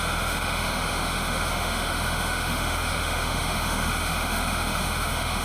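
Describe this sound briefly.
Osaka OS-4GL-1 sugarcane harvester running steadily in the field, a constant low engine drone.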